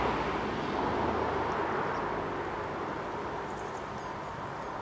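Diesel-hauled train running past, its engine and rail noise a steady sound that slowly fades as it draws away. A few faint bird chirps come in the second half.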